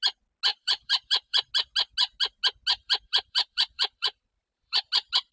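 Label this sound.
kestrel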